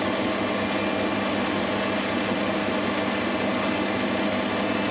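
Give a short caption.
Mini metal lathe running steadily while turning a metal workpiece: an even motor-and-gear whine over a hum.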